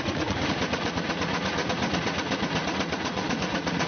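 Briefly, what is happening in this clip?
An engine running steadily with a rapid, even exhaust beat.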